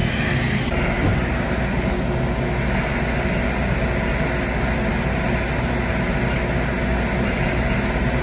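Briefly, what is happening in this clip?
Car wash blower machinery running.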